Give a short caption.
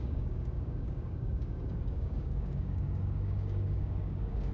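Scania K280UB city bus heard from inside the passenger cabin: the Scania DC9 five-cylinder diesel drones steadily with road noise.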